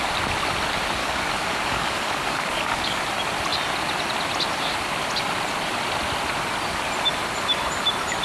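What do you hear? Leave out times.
Steady hiss of moving river water, with a few faint clicks.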